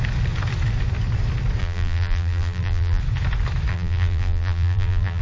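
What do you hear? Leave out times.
Schwalbe Marathon Winter Plus studded bicycle tyres rolling over snow and ice with a dense, continuous crackle, under a steady low wind rumble on the bike-mounted action camera's microphone.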